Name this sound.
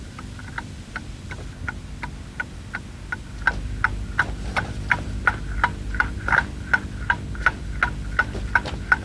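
clock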